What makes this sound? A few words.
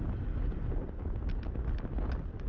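electric scooter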